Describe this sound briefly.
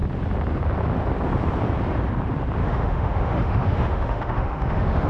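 Wind buffeting the microphone of a camera riding with a wakeboarder, over the rush of water under the moving board.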